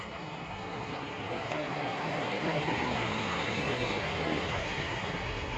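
Diesel engines of large tour coaches running as a coach drives past. The sound grows louder to a peak about halfway through, then eases off, over a steady low engine hum.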